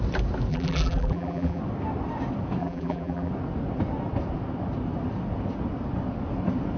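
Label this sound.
steam train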